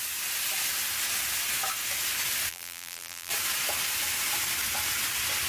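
Hot tempering oil sizzling steadily in a frying pan as flattened rice (aval) is tipped in from a steel vessel, with a few light knocks.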